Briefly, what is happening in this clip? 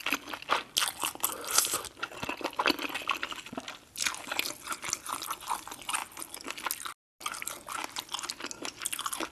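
Close-miked eating sounds: wet chewing and biting of a saucy seafood boil, with irregular crackles, clicks and squelches.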